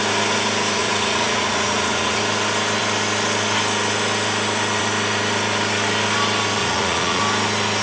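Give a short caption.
Wood-Mizer portable band sawmill running steadily, its engine humming under a constant hiss as the band blade saws through a cherry log.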